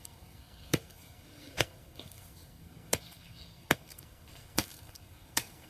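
Small hand hoe chopping into soil: seven sharp strikes, roughly one a second.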